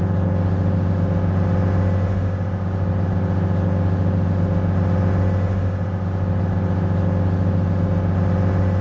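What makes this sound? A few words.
ferry engine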